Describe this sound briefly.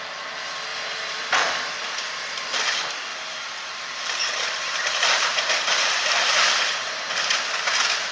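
John Deere 250G excavator's diesel engine running under load while its bucket crunches through the wood framing and metal siding of a building.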